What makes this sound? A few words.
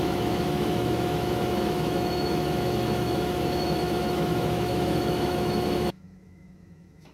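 sanding block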